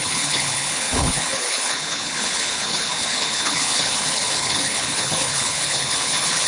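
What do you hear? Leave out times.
Large sawmill band saw running steadily, a continuous even noise.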